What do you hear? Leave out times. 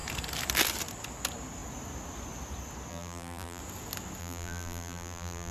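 Wood fire crackling in a camping fire box stove, with several sharp pops.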